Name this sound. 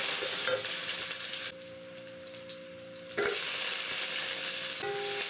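frying food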